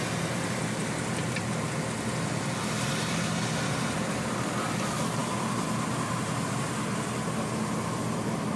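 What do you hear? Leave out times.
Steady hum of car engines and traffic noise.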